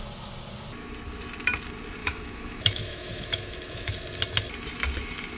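Julienned potato, onion and carrot sizzling in oil in a nonstick frying pan while a wooden spatula stirs them. The sizzle grows louder about a second in, and the spatula clicks against the pan several times.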